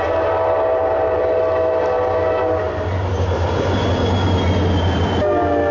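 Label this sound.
freight train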